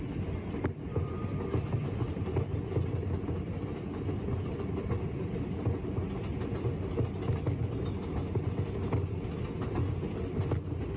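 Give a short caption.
Riding inside an R142 subway car running at speed: a steady, loud rumble of wheels and running gear, with scattered clicks as the wheels cross rail joints.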